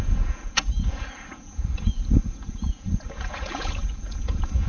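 Wind gusting over the microphone as an uneven low rumble that rises and falls, with a single sharp click about a second in.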